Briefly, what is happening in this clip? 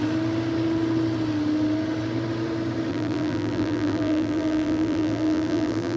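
JCB backhoe loader's diesel engine and hydraulics running steadily at working revs, the pitch sagging briefly and recovering several times as the hydraulics take load while it handles wet mud and digs.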